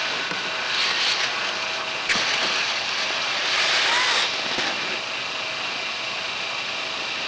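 Loud, steady rushing noise, with a sharp click about two seconds in and a brief louder patch with faint wavering tones around three and a half seconds in.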